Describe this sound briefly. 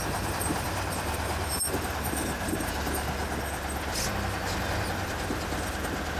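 Diesel engine of an old Volvo wheel loader running steadily as the machine manoeuvres, with a few sharp clanks along the way.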